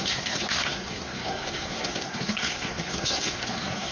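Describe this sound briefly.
Mouth-rinsing at an outdoor wash spot.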